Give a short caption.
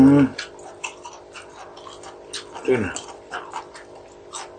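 A man chewing raw sliced fish and webfoot octopus, with many small clicks and three short hums: the first rising.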